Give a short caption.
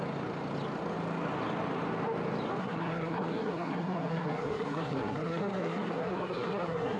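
Small farm tractor's engine running steadily as it pulls a mounted plough through soil on a slope.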